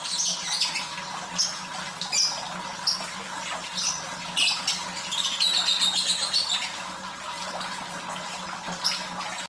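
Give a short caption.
Small birds chirping again and again over a steady outdoor hiss.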